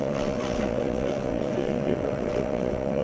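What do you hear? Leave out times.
Steady mechanical room hum: two close, unchanging tones over an even low rumble, with no break or change.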